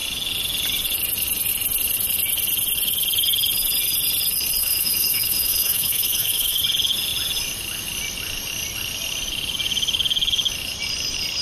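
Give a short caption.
A chorus of insects chirping.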